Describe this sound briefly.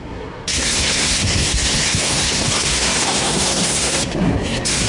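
Compressed-air paint spray gun hissing as it sprays clear coat.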